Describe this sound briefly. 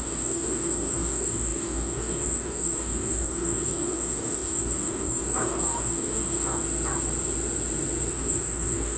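Outdoor ambience: a steady high-pitched drone of crickets or other insects over a constant low hum and rumble, with a few short, downward-sliding bird calls at intervals.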